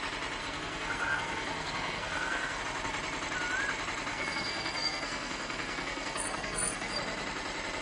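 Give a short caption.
Auto-rickshaw's small engine idling with a rapid, steady putter.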